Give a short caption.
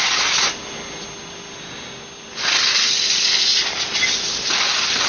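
Aerosol spray can hissing in two bursts.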